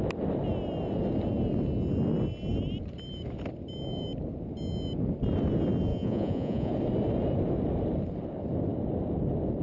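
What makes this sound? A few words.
wind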